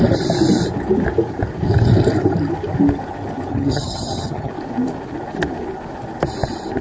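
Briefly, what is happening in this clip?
Scuba diver breathing through a regulator underwater, heard on the camera.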